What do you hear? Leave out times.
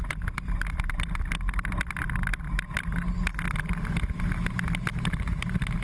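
A flat-nose school bus's engine running loud and steady as heard from inside the cab while it races, its low drone shifting in pitch now and then, over a constant rattle of the bus body.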